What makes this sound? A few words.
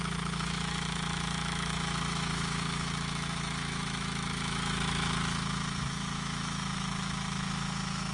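model steam engine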